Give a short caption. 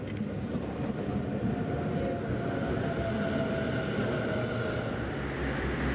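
Diesel railcar engine pulling away, a KiHa 110-series unit on the Hachiko Line.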